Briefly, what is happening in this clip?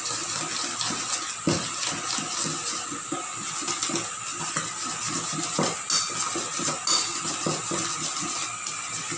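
Wire balloon whisk beating a runny cream filling in a stainless steel bowl: its wires click and scrape against the metal in quick, irregular strokes.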